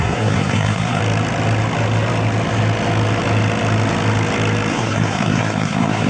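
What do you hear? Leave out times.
A belt-driven threshing machine running with its steady mechanical rattle, over the steady running of an Allis-Chalmers WC tractor engine working the belt.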